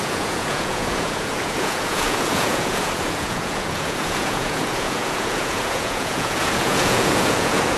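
Ocean water washing and lapping around a pier, a steady wash that swells briefly about two seconds in and again near the end.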